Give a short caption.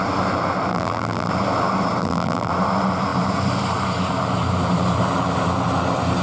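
Four jet engines of a Boeing 747-400 freighter running at high power.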